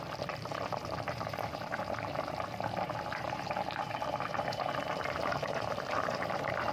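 Potato curry boiling in a kadhai: a steady crackle of many small bubbles popping in the thin gravy.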